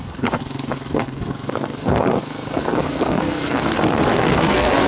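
Dirt bike engine running at a steady low pitch with several sharp knocks over it, then getting louder and higher from about four seconds in as the bike gets under way.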